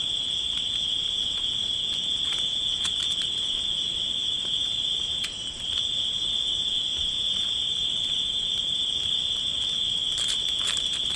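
Crickets trilling steadily in the background, a continuous high-pitched tone with no breaks. A few faint clicks and rustles of plastic strips being handled come through, most near the end.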